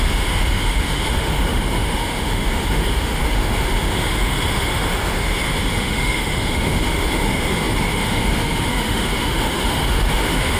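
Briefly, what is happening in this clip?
Ocean surf breaking and washing up the beach, with wind rumbling on the microphone.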